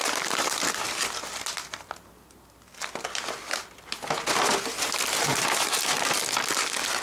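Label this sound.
snack packaging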